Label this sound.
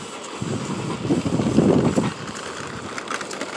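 subway train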